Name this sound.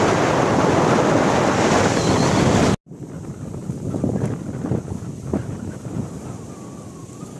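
wind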